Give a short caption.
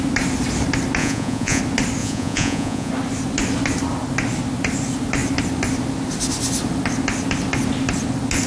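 Chalk on a blackboard while structures are written.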